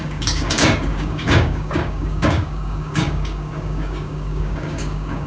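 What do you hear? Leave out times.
Cat flap knocking and clattering in irregular bursts as a cat paws and pushes at it, playing with another cat on the other side.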